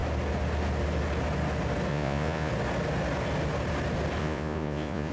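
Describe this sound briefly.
Towboat diesel engines running with a steady low drone as the boat pushes loaded grain barges into a lock chamber.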